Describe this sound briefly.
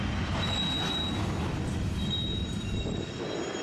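Trains rolling through a rail yard: a steady rumble of steel wheels on rail with high, drawn-out wheel squeals.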